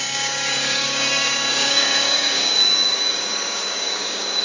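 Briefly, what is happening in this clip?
Routech Oikos CNC beam-processing centre's spindle running with a steady high whine.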